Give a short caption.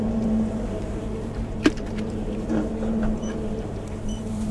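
Convenience-store ambience: a steady electrical hum from the shop's refrigerated coolers and air conditioning, with faint background voices. A few short clicks and clinks come as drink cans are handled on a cooler shelf.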